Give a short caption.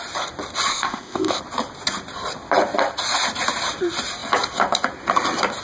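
Irregular light clicks, taps and scrapes of a round puzzle piece being knocked and rubbed against the slots of a wooden shape-puzzle board as a child tries to fit it in.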